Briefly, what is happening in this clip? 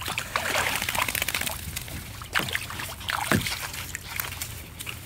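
Plastic kayak hull being dragged from shallow water up onto sand: water sloshing and trickling off it and the hull scraping, with scattered small knocks.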